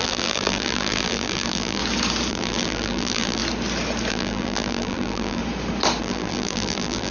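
A person chewing a mouthful of fast food close to the microphone, with small wet mouth clicks, and one sharp click about five and a half seconds in.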